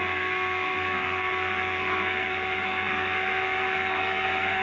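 Open microphone's steady background noise: a faint hiss with a low electrical hum and a few thin, steady whining tones.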